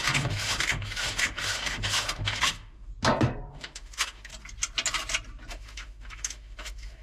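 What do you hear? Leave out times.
Ratchet wrench clicking rapidly as the 13 mm nuts are spun off a washer's counterweight bolts.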